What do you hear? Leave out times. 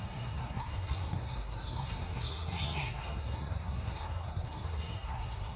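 Steady trilling of insects such as crickets in the background, pulsing without a break.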